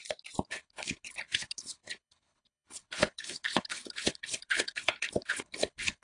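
A tarot deck being shuffled by hand: a faint, rapid run of soft card flicks and slaps, pausing briefly about two seconds in, then going on.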